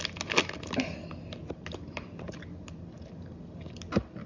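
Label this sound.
candy wrapper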